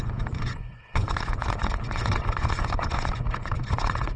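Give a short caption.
Wind rushing over an action camera's microphone and a downhill mountain bike's knobby tyres rolling fast over a dirt trail, a loud continuous rumble broken by several brief drops in level.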